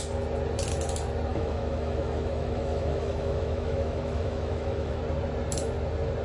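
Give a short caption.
A blade cutting wallpaper in an inside corner.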